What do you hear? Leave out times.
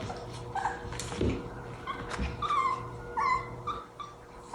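Havanese puppies at seven weeks whimpering and yipping in many short, high calls, several of them falling in pitch, with light taps and knocks from their play.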